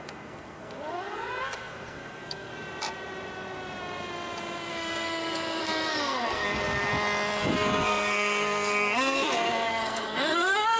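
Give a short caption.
Traxxas T-Maxx 2.5 nitro RC truck engine running with a high-pitched whine.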